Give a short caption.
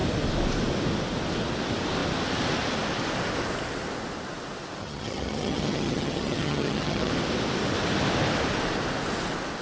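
Close-up surf: waves breaking and whitewater rushing through shallow water, in surges that swell and ease off.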